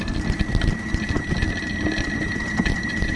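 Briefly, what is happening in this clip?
Experimental sound-art piece: a dense low rumbling noise texture with a thin, steady high tone held for long stretches.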